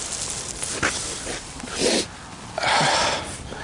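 A quiet stretch of open air with a sharp click at the start, then a short breathy burst of noise about two seconds in and a softer one around three seconds in, like a person's sharp exhale or sniff close to the microphone.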